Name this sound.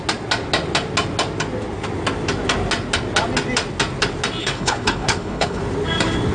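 metal utensil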